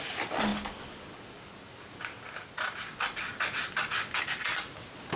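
Scissors cutting the overhanging paper away from the edge of an art journal page: paper rustling and scraping, then a run of short, sharp snips in the second half.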